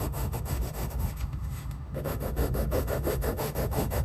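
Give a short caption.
Colored pencil shading on sketchbook paper: faint, fast back-and-forth scratching strokes.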